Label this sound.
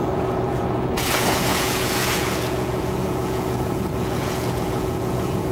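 boat engine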